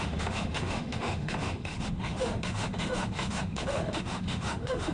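Flat hand file rasping back and forth along a forged steel blade, in quick, even, repeated scraping strokes.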